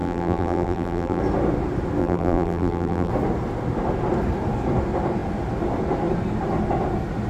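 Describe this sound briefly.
Seoul Metro Line 2 subway train running across a river bridge: a steady rumble of wheels on rails.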